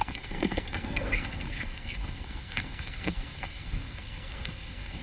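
Underwater sound picked up by a diver's camera: a steady low rumble with scattered small clicks and ticks.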